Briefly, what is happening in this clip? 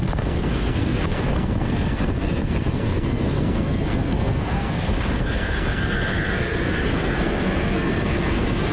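SR4 racing kart's single-cylinder 390 cc four-stroke engine running hard on track, loud and steady, its note swelling and easing several times as the throttle is worked.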